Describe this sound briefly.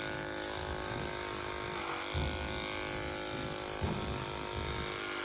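Electric horse clippers buzzing faintly and steadily while cutting the short hair on a horse's face, with a couple of soft low bumps.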